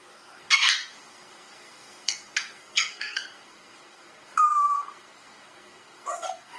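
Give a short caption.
Congo African grey parrot making a string of short whistles, chirps and squawky squeaks, one at a time with pauses between.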